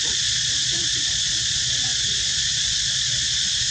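Steady, high-pitched drone of a forest insect chorus, with a few faint, short low sounds under it.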